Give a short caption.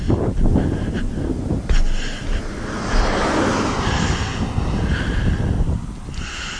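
Wind buffeting a camera's microphone.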